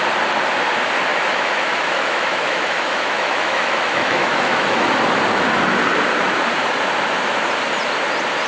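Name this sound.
river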